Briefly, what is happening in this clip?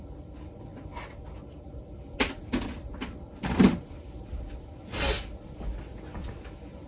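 Scattered household knocks and clunks.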